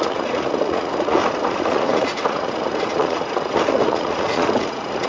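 Cockpit noise of a Boeing 737-500 rolling along the runway: its CFM56 engines running with a steady rumble, and the cabin rattling over the uneven runway surface.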